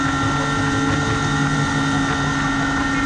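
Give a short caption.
Motorboat running at speed: a steady engine drone mixed with rushing water from the hull and wake, and wind noise.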